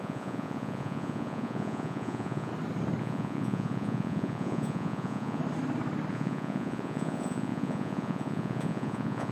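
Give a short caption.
A steady low mechanical rumble that runs evenly without distinct knocks or strokes.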